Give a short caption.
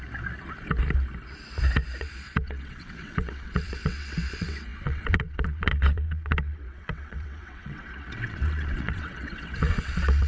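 Muffled underwater rumble heard through a GoPro's housing, with irregular short hissing and bubbling bursts from a scuba diver's gear and scattered small clicks.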